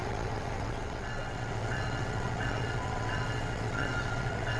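Nippon Sharyo diesel multiple-unit train idling at a station stop, its diesel engine giving a steady low hum. From about one and a half seconds in, a faint high ringing tone repeats about every two-thirds of a second.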